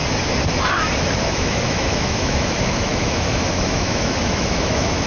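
Flash floodwater rushing down a wadi: a steady rushing noise of churning muddy water.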